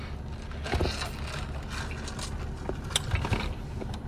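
Steady hum and hiss of a car's air conditioning running inside the cabin, with a few soft noises from sipping an iced drink through a straw about a second in and again near the end.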